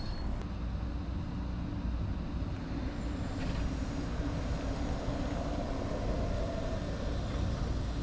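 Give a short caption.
City traffic dominated by buses idling and moving nearby: a steady low engine rumble and hum.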